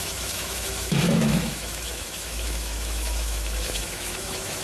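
Watery spiced sauce with boiled beef pieces simmering and sizzling in a non-stick wok, a steady hiss, with a single knock about a second in.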